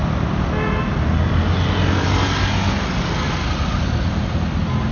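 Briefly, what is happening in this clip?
Road traffic.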